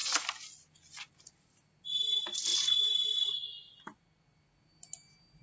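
A few sharp clicks, then about two seconds in a bright ringing chime that holds for roughly two seconds and fades, followed by another click.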